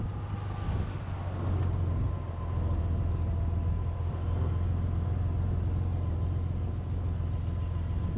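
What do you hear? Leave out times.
Honda Gold Wing touring motorcycle ridden at low speed, its engine running with a steady low hum under wind and road noise.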